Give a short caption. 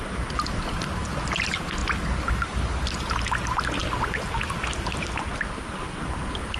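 Water trickling and dripping: a scatter of small, bubbly droplet sounds over a faint low rumble.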